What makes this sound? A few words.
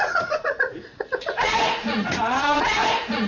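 laughter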